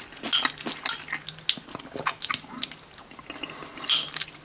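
A fork stirring and scooping saucy sauerkraut in a small bowl, with scattered scrapes and clicks against the bowl. One sharp click comes a little after three and a half seconds in.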